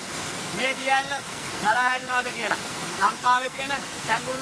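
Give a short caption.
Waterfall cascading over rock steps, a steady rushing sound, with a man talking over it almost throughout.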